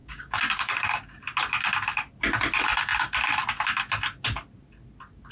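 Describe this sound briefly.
Typing on a compact mechanical keyboard.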